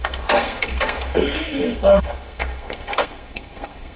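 A few sharp, irregularly spaced clicks and knocks as hands work inside an open desktop computer tower, over a low steady hum.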